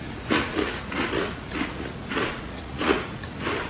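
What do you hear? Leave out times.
Chewing a crunchy chocolate sandwich cookie.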